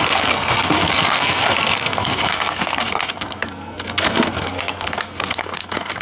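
Dry opal-bearing clay and rock chunks pouring from a bag into a plastic gold pan: a dense clatter and crackle of pieces landing and rattling together, thinning to scattered clicks in the second half.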